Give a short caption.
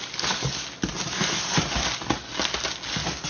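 Large clear plastic packaging bag crinkling and rustling as it is handled inside a cardboard box, with a few dull knocks.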